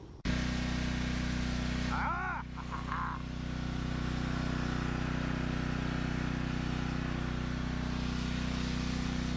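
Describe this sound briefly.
Steady motor hum with a rush of air: the furnace's blower, a salvaged microwave impeller fan, running and forcing air into the fire.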